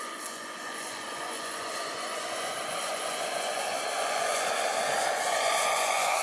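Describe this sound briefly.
Radio-controlled scale Huey model helicopter in flight.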